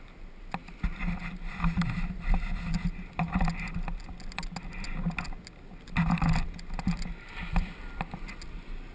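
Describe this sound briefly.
Snowboard sliding and scraping over packed snow, picked up by a helmet camera, with a few sharp knocks.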